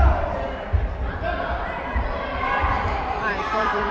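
Dull thumps from a taekwondo bout's footwork and kicks on the foam mat, the strongest two in the first second, under indistinct voices in a sports hall.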